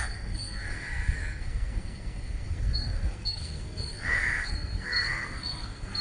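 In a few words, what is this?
crow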